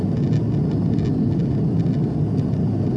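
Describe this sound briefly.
Steady low rumble inside the cabin of an Airbus A340-300 climbing after takeoff: the noise of its four CFM56 engines and the airflow over the fuselage, heard from a window seat.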